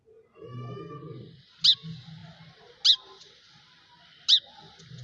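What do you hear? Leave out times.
A bird chirping.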